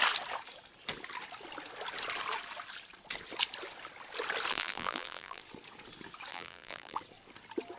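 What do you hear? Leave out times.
A 5-litre dry bag being pushed and swept through shallow water to fill it.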